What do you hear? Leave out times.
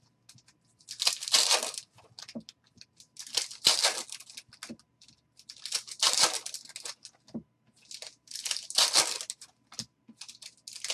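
Foil trading-card pack wrappers crinkling as packs are handled and pulled from the box.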